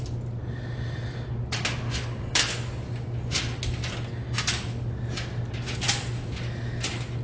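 Wooden toothpicks being pulled from a bacon-wrapped pork loin and tossed onto aluminium foil: a scattered series of sharp light clicks and foil crinkles, starting about one and a half seconds in.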